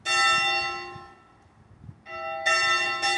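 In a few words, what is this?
church bell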